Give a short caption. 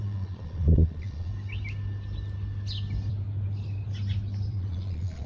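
House sparrows chirping in short, repeated notes over a steady low hum.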